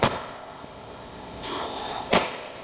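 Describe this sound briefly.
Axe splitting firewood logs on a stump chopping block.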